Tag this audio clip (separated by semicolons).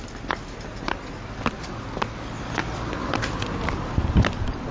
Complex; Humans; Walking